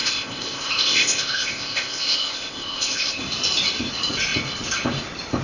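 Dried juniper berries tipped from a small bowl into an earthenware jug of spirits, dropping in as a loose run of small, irregular clicks and drips.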